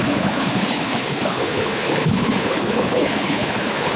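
Golf cart driving across a lawn while towing a plastic kayak on a rope: a steady rumbling hiss of the moving cart and the hull sliding over the grass, with a light knock about halfway through.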